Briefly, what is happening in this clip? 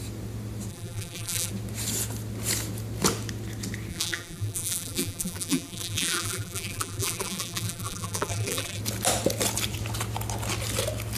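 Hands handling a red slime and its plastic tub: scattered clicks, crackles and crinkling from the container and the sticky slime as it is pulled out, squeezed and pressed down, with a few louder snaps.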